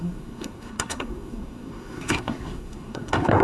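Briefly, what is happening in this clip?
A screwdriver and fingers scraping, tapping and clicking against the metal chassis and parts of a 1967 Teac A-4010S reel-to-reel transport while a capstan drive belt is poked into place. The sounds come as irregular clicks and short scrapes.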